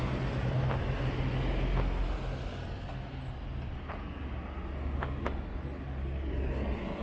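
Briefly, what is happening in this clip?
Road traffic going past: minibuses and cars driving by in a steady low rumble, with a few faint clicks.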